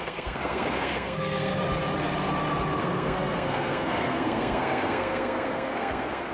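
Passenger train carriages rolling past close by, wheels clacking over the rail joints. About a second in it gives way to a second passing train, with a thin steady squeal for a couple of seconds; the sound fades out near the end.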